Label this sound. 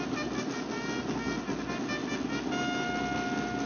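brass band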